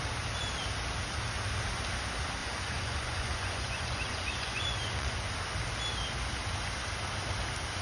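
Small birds chirping in short, high calls, a few scattered through and a quick run of them near the end, over a steady outdoor hiss and low rumble.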